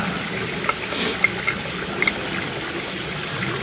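Steady background noise with a trickling, running-water quality, with a few faint short ticks or chirps.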